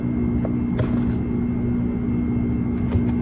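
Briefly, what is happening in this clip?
A few light taps and scrapes of a cardboard tarot card box being handled and opened, over a steady low hum.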